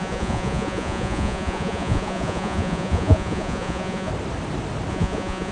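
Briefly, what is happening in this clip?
Niagara Falls' water plunging into the gorge, a steady rushing noise with a deep low rumble.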